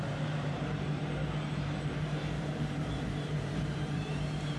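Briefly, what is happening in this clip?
Scale RC Volvo three-axle tipper truck running with a steady engine-like drone while its dump bed tips up.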